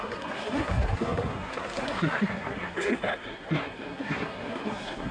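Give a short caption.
River current running fast over rocks in a shallow rapid, with gurgles and small splashes close to the microphone.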